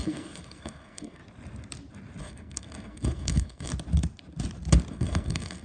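Plastic poly mailer bag crinkling as it is handled and cut open with scissors, in irregular rustles, snips and tearing, with a sharp click about five seconds in.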